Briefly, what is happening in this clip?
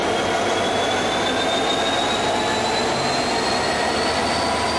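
Freightliner Class 66 diesel locomotive passing slowly at close range, its two-stroke V12 diesel engine running steadily.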